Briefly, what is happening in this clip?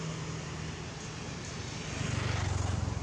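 Motor vehicle engines running on a nearby road.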